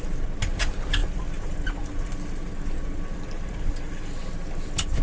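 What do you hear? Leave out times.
A steady low rumble with scattered sharp clicks and knocks as a fishing rod and spinning reel are worked, jigging a sabiki rig and winding in.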